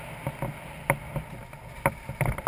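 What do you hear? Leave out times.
BMW F650GS Dakar's single-cylinder engine running at low speed on a rough gravel track, with frequent sharp knocks and clatters from the bike and camera mount jolting over the stones.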